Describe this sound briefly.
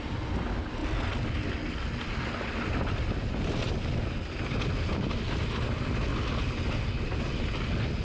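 Wind buffeting the microphone and mountain-bike tyres rolling over a gravel dirt road on a downhill run.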